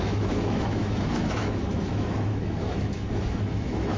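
Tosaden streetcar running, heard from inside the car: a steady low hum of the tram's motors and wheels on the rails, with a few faint clicks.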